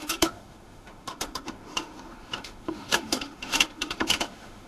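A run of irregular light clicks and taps from hands handling bacon rashers at the metal rim of a Ninja Foodi air-crisp basket, the sharpest right at the start.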